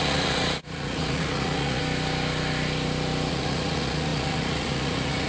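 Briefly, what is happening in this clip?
A steady engine-like hum with several held tones runs on evenly.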